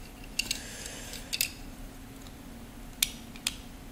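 Light clicks and taps of a small die-cast Majorette Matra Simca Bagheera toy car being turned over in the fingers, a handful of sharp clicks scattered through, over a faint steady hum.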